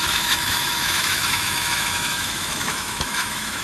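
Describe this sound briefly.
Scale-model Crusader tank on Friulmodel metal tracks driving along, its small electric drive motor running with a thin steady whine under the clatter of the metal track links.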